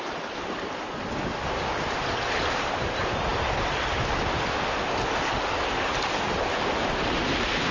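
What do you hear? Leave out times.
Rushing white water of a river rapid as a canoe runs down through the waves, mixed with wind buffeting the microphone.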